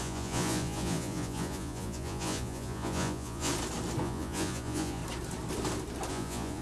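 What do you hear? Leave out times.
Fishing boat's engine running steadily under a constant wash of sea and spray, with irregular slaps and thumps as fish are hauled aboard on poles and hit the deck.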